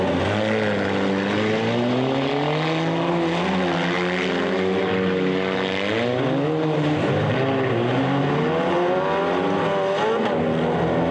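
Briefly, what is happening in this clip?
Engines of several stock front-wheel-drive derby cars racing together, revving up and down over and over as they accelerate and lift, with several pitches rising and falling at once.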